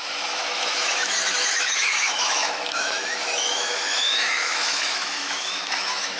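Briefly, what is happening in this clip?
Tamiya Bigwig 4WD radio-controlled buggy running, its electric motor and gearbox whining and rising and falling in pitch as it speeds up and slows.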